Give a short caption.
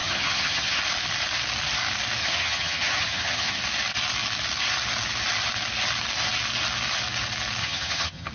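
Rice and vegetables sizzling in a hot wok as they are stir-fried, with repeated scraping and tossing strokes of a spatula.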